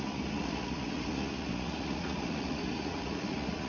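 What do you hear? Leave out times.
JCB backhoe loader's diesel engine running steadily under load while the backhoe arm digs soil, a constant engine drone.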